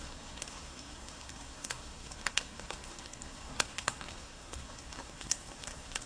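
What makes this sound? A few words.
crackling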